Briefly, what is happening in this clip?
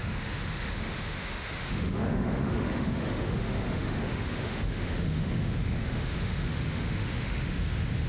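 Heavy thunderstorm: steady downpour of rain with rolling thunder rumbling low underneath.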